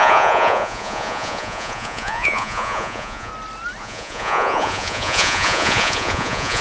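Killer whale calls: a few short, squeaky rising and falling whistles about two to three seconds in and again near five seconds, over a steady rush of water.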